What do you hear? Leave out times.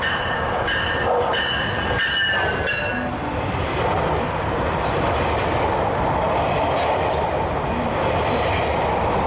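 GO Transit bilevel push-pull train passing along the station.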